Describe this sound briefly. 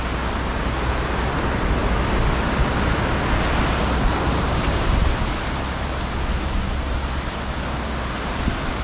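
Sea surf washing and breaking over shoreline rocks, a steady rushing wash.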